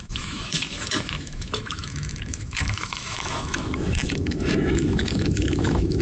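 Small clicks and clatters of fishing gear being handled in a plastic kayak, with a louder knock about three and a half seconds in, after which a steady low rushing noise sets in.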